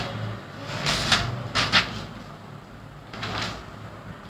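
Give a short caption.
Irregular short scrapes and knocks of something being handled.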